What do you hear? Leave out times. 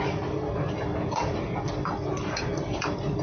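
Metal spoon clinking against a ceramic bowl and a plastic blender cup as mango slices are spooned across. There are several sharp clinks.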